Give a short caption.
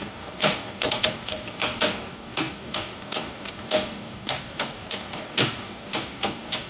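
LEGO Technic stepper mechanism being turned by hand, its plastic gears and detent clicking as it steps round in 90° increments.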